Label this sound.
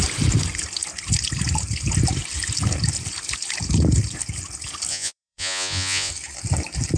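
pond water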